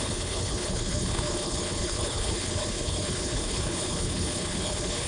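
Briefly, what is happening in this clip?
TIG welding arc on titanium tubing: a faint, steady electrical hum with hiss, running evenly as the weld bead is laid.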